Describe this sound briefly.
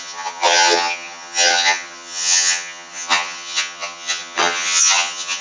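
Paper takeaway food packaging being handled, with scattered short rustles and crinkles.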